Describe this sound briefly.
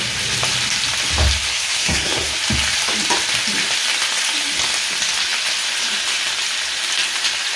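Pork chops frying in hot oil in a pan, a steady sizzle, alongside a pan of sliced potatoes and bacon frying. A few sharp clicks come as the chops are laid in with a fork.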